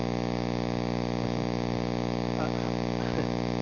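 Steady electrical mains hum in the audio feed: a buzz made of several even tones. A faint, distant voice comes in during the second half.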